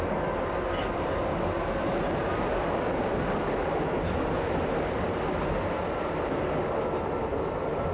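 Izuhakone Railway 1100 series electric train (former Seibu 701 series) running at speed, heard from inside the cab: a steady rumble of wheels and motors with a faint whine over it.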